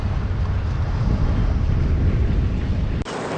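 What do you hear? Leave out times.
Small harbour auto ferry underway: the low rumble of its engine mixed with wind buffeting the microphone.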